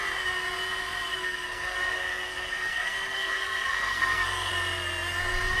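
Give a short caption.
Blade micro RC helicopter in flight: a high whine from its motor and spinning rotor blades, the pitch wavering gently up and down with the throttle.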